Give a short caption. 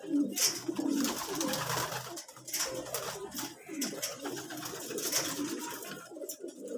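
Several racing pigeons cooing, their low coos overlapping continuously.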